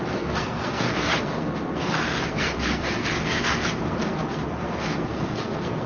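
Element 26 6mm neoprene knee sleeve being pulled up the leg and over the knee, rubbing and scraping against skin and hands in short strokes: one or two about a second in, then a quick run of them between about two and four seconds in.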